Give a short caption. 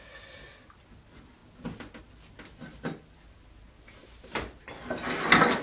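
Handling noises as electrical flex is pulled out through a pottery lamp base.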